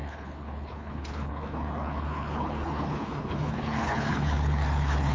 Sound effects > Vehicles
Busy traffic on an asphalt road approx. 20 meters away, including one car with a distinctive deep audible engine sound. Recorded near an urban highway in near-zero temperature, using the default device microphone of a Samsung Galaxy S20+.